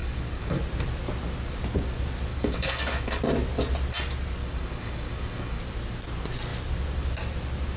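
Scattered small clicks and taps of hands fitting parts at the hub of a go-kart steering wheel, bunched in two flurries about two and a half seconds in and again near the end, over a faint steady low hum.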